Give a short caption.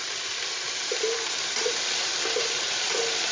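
Chopped vegetables sizzling in hot coconut oil in a stainless-steel pan, with a utensil stirring and tapping against the pan at a steady pace.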